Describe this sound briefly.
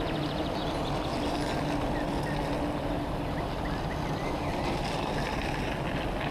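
Steady low outdoor background noise as bicycles roll along a dirt road, with a few faint clicks and knocks.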